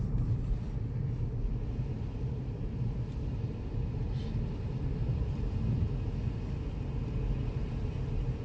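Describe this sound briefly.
Car driving along a road, heard from inside the cabin as a steady low rumble.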